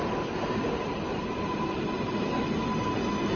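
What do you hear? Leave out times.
R188 subway train running on the rails.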